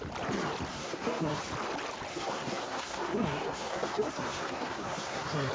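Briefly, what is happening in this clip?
Water splashing and sloshing close to the microphone: a continuous rushing with many small splashes throughout.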